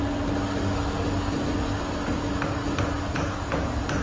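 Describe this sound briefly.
Three-groove V-belt pulley being knocked onto an electric motor's steel shaft: light metal taps.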